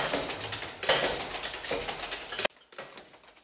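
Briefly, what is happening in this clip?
Power punch press stamping alarm-clock hands from a metal strip: the motor hums.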